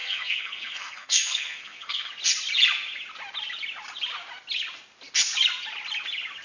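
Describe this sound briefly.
Pet budgerigars chattering and warbling without pause: a dense stream of scratchy chatter, dotted with frequent short, high chirps.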